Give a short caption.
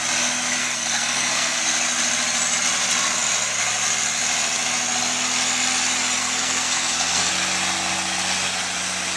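Off-road 4x4 truck's engine running under load as it crawls over rocks, its pitch rising and falling with the throttle.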